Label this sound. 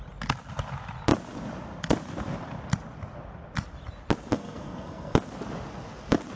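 fireworks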